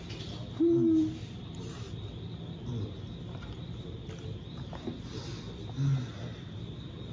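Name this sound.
human voice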